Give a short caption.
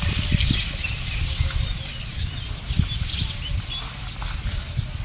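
Open-air rural ambience: a low, uneven rumble with faint high chirps scattered over it.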